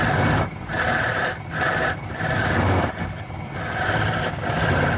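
Hand-held turning chisel cutting a spinning wooden handle on a wood lathe. It scrapes in about six short bursts, each lasting under a second, as the tool is pressed to the wood and eased off, over the running lathe.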